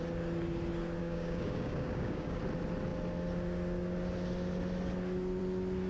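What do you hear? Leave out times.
Motorcycle engine running at highway speed under a heavy low wind rush, its note rising slowly and steadily as the bike gains speed.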